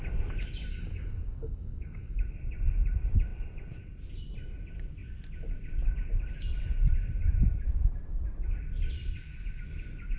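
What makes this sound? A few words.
animal call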